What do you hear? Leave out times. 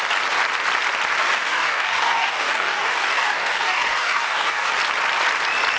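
Theatre audience applauding: dense, steady clapping from a large crowd, level throughout.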